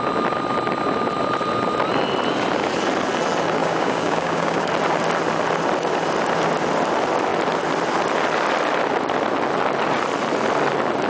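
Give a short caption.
Brushless electric motor and propeller of a Parkzone T-28 RC plane, heard from a camera on the plane.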